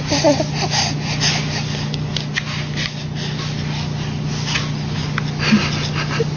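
A young baby breathing noisily close to the microphone, with wheezy, snuffly breaths and small mouth sounds, after a short falling coo right at the start. A steady low hum runs underneath.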